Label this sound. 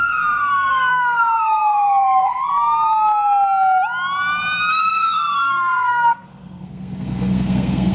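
fire engine siren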